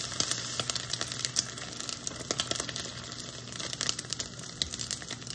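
Eggs frying in a stainless steel pan, sizzling steadily with many small crackles and pops.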